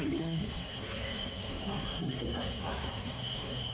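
Crickets chirping: a steady high trill with quick paired chirps repeating above it, about three a second. A single sharp click comes just after the start.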